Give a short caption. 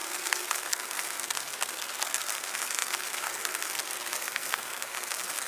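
Heavy rain falling: a steady hiss thick with the ticks of individual drops.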